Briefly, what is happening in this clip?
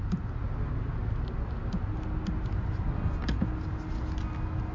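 Gloved hands handling an engine wiring harness: scattered small clicks and crackles from the plastic loom and wires, over a steady low hum.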